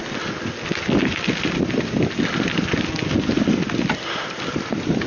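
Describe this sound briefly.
Bicycle being ridden over a rough, potholed track: tyre noise with irregular rattling clicks from the bike, and wind gusting on the microphone.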